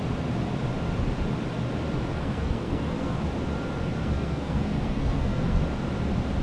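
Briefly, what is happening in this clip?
Air movers and dehumidifiers running together as structural drying equipment: a steady, even rush of blowing air with a low hum and a faint high whine.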